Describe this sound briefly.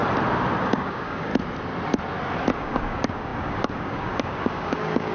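Charred grilled buffalo skin being scraped clean against a wooden stump, a continuous rasping rub.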